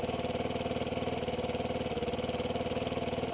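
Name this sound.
dirt bike engine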